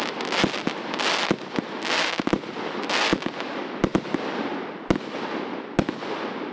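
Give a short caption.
Aerial firework battery ('Gandalf's Fireworks', SUF10012) firing a continuous barrage: sharp bangs and dense crackling.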